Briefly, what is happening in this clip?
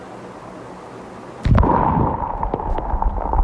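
Experimental soundtrack: a faint hiss with a few light ticks.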